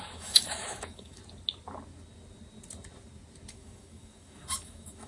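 Near quiet, with a few faint short clicks and mouth sounds of someone sipping a drink through a straw.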